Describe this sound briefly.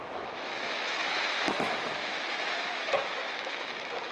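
Aerial firework shells bursting overhead.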